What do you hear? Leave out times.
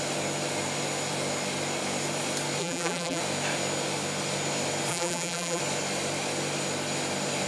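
Steady low electrical hum over an even hiss, with no distinct event: room tone. The glaze being spread with a silicone spatula makes no distinct sound.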